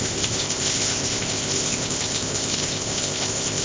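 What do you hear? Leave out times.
Scallops sizzling as they are laid into a sauté pan of oil heated nearly to smoking on a gas burner.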